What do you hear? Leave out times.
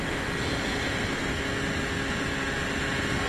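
Electric motor and propeller of a small EPP foam FPV airplane in flight, picked up by its onboard camera: a steady whine holding a fairly even pitch, over a low rush of wind across the microphone.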